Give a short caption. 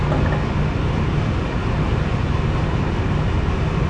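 Steady industrial machinery noise with a continuous low drone.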